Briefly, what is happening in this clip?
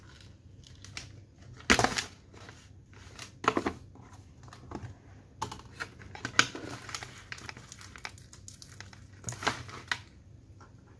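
Close-miked crackling and tearing of flaky puff-pastry burekas being handled and pulled apart, with crinkling of the paper and foil tray, in irregular sharp bursts.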